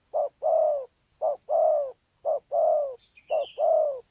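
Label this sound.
dove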